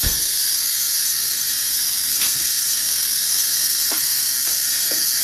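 An oven door shutting with a single thump just after the start, over a steady hiss; a couple of light knocks follow.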